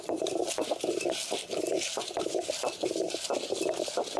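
Heavy grinding stone worked by hand round a stone grinding bowl, crushing grated coconut, roasted red chillies, urad dal and sesame into masala: a continuous rhythmic gritty grinding with small crunching clicks.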